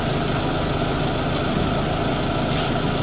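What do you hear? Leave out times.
A vehicle engine idling steadily.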